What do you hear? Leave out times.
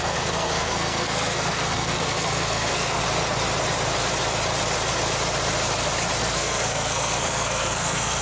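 Air-cooled diesel engine of a 4HYM-1.2 mini combine harvester running steadily as the machine cuts and threshes rice, its engine note under a steady rushing noise.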